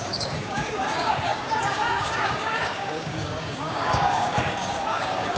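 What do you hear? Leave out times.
Volleyball play in a big hall: players shouting calls over a babble of voices from the surrounding courts, with repeated sharp slaps and thuds of volleyballs being hit and bouncing on the court.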